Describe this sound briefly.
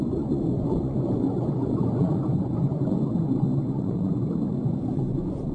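Steady, low underwater rumble of moving seawater, with no distinct events.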